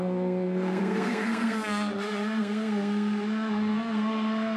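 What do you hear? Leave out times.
Rally car engines revving hard on a tarmac stage, the pitch climbing and falling through gear changes as the cars brake for corners and power out of them.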